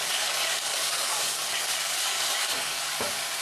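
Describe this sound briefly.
Onion and ginger-garlic spice paste sizzling in hot oil in a kadai while being stirred with a flat steel spatula.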